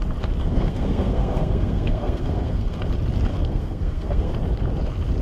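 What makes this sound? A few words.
wind noise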